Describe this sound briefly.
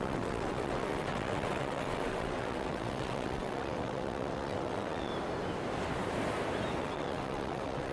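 Ocean surf: a dense, rushing wash of breaking waves.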